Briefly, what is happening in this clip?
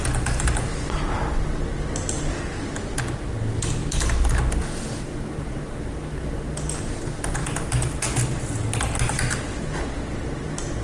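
Typing on a computer keyboard: short runs of keystroke clicks separated by pauses, over a faint low hum.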